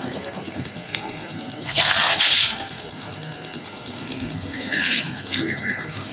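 Sugar poured onto flour in a bowl, a short hiss about one and a half seconds in, over a steady high-pitched pulsing trill in the background.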